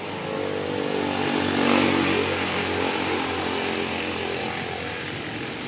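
An engine passing by, a steady pitched hum that grows louder to a peak about two seconds in and then slowly fades.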